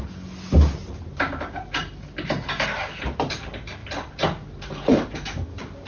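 Track-saw clamps being fitted and tightened on a guide rail: a run of sharp clicks and light knocks, with a dull thump about half a second in and a sharper knock about four and a half seconds in.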